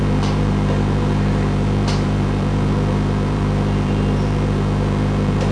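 Steady low electrical hum, with a few faint light clicks of handling.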